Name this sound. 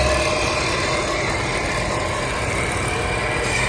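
engine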